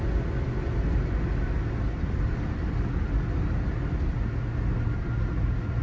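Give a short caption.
Steady low rumble of a car's tyres and engine at highway speed, heard from inside the cabin.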